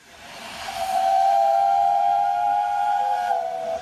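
A steam whistle blowing one long note over a hiss of steam. The hiss swells up from silence in the first second, the whistle then sounds steadily for about two and a half seconds, and it drops slightly in pitch just before it stops.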